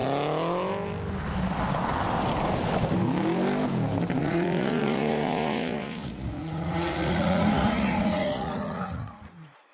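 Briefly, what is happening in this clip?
Rally car engine at full throttle, its pitch climbing and dropping several times as the driver shifts gears and lifts off.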